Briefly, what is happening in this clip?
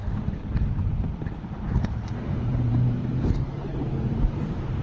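A vehicle engine idling with a steady low hum, with scattered light clicks of footsteps on asphalt.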